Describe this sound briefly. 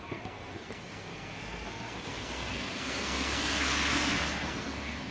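A car passing on a wet road.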